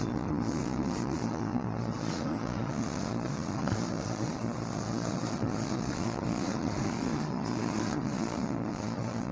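A cloth rubbed back and forth over a whiteboard, wiping off marker writing: a steady rubbing swish, with a steady low hum underneath.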